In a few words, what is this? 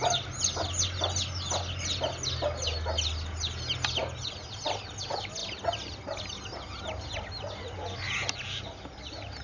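chickens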